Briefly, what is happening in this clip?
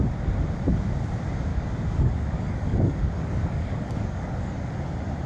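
Wind buffeting the microphone in low gusts over the steady wash of breaking ocean surf.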